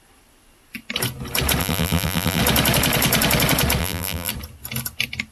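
Quilting machine stitching with its hopping foot running along a straight ruler. A click about a second in, then the machine runs for about three seconds with a rapid, even needle beat over a low hum and stops. A few light clicks follow near the end.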